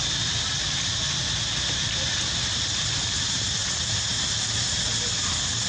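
Steady outdoor ambience with no distinct events: a continuous high drone over a low rumble.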